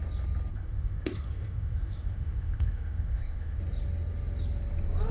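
Low outdoor rumble with faint bird chirps, and a single metallic clink about a second in: a coin dropping into a tin can. Near the end a rising sweep of several tones swells in.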